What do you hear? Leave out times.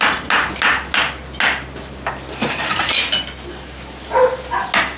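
Hand hammer striking the iron tyre of a wooden cart wheel on an anvil.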